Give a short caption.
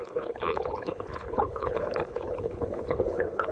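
Underwater river sound picked up by a submerged camera: muffled churning water with many small clicks and knocks.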